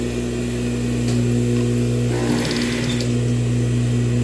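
Industrial sewing machine running as a ruffle is stitched on: the steady hum of its motor, with a brief higher rattle about halfway through.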